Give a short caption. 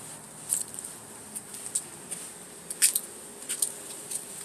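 Steady low hum inside a car at the car wash, broken by a few short scraping clicks of a phone being handled.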